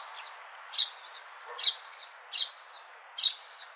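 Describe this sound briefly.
Sparrow chirping over and over.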